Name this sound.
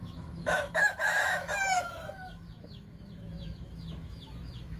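rooster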